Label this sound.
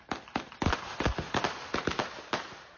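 fireworks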